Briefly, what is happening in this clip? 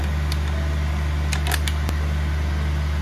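Loud steady low hum, with a few short clicks.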